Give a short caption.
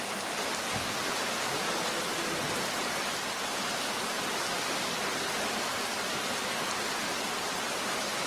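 Steady rain falling on a concrete street, drops striking the wet pavement in an even, unbroken hiss.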